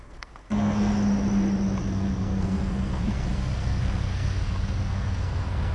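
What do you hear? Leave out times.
Haflinger horses walking, their hooves clip-clopping in an even rhythm.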